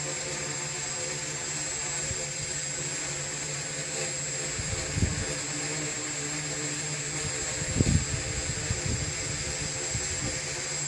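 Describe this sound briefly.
Multirotor drone's electric motors and propellers humming steadily as it holds position in a hover, with several held tones.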